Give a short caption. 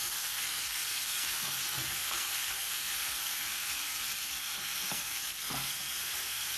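Beef pieces and onion masala frying in oil in a stainless steel pan, sizzling steadily and loudly.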